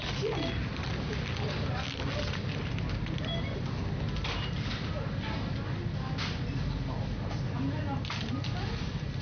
Südviertel, Essen, Deutschland - essen, rüttenscheider str, bio supermarket
In einem Bio Supermarkt. Der Klang von Einkaufswagen, die Stimmen von Menschen, das Piepen der Kasse und das Brummen der Kühlboxen.
Inside a bio supermarket. The sound of shopping carts, voices, the beep of the cash register and the seep hum of the refrigerators.
Projekt - Stadtklang//: Hörorte - topographic field recordings and social ambiences
Essen, Germany, 26 April 2014, 11:40